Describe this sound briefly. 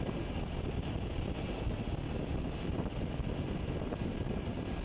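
UH-60 Black Hawk helicopter heard from on board.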